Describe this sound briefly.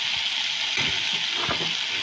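Spices and brinjal sizzling in hot oil in a metal kadai while a metal spatula stirs, with scattered scrapes and clicks of the spatula against the pan.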